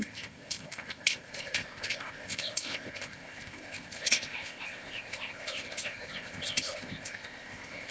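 Scattered sharp clicks and small smacks of two people eating rice and curry with their fingers from steel plates and bowls, with birds chirping in the background.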